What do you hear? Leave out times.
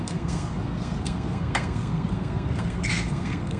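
Crab legs being eaten by hand: irregular small clicks and cracks of shell and wet chewing sounds, over a steady low hum.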